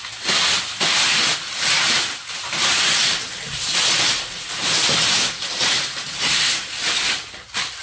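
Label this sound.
broom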